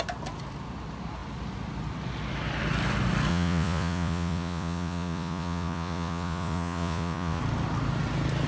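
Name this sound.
motor vehicle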